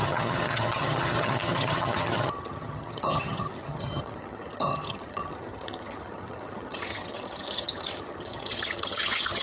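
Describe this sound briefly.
Instant ramyeon cooking on an induction cooktop: a plastic noodle packet crinkling and tearing open.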